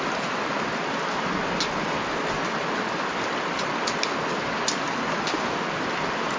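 Steady outdoor hiss of woodland ambience, with a few short, high bird chirps and scattered small clicks.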